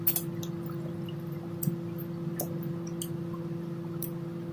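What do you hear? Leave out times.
A person eating salmon paksiw with his fingers: scattered short, wet lip smacks and clicks of chewing. A faint, steady low hum runs underneath.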